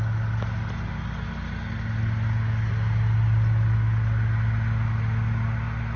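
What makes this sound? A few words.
engine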